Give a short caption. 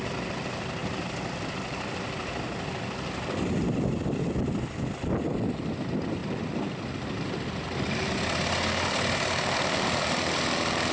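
Tecnam P2004 Bravo light sport plane's four-cylinder Rotax 912 engine and propeller running steadily at low power while the plane taxis.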